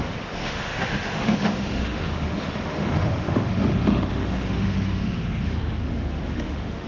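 Engine of a snow-plow pickup truck running as it drives past close by, loudest about halfway through, with wind buffeting the microphone throughout.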